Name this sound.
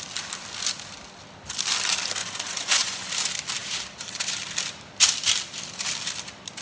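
baking paper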